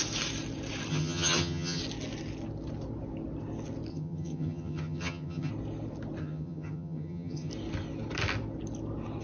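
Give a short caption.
Plastic wrapper crinkling as a plastic-wrapped spoon is unwrapped, with a few light clicks of the spoon in the dessert container.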